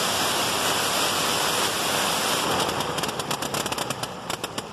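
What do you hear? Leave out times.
1918 Gnome rotary aircraft engine running on a test stand, turning its propeller with a fast, staccato firing beat and a rush of propeller wind.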